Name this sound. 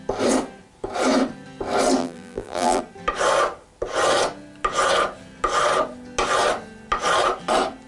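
file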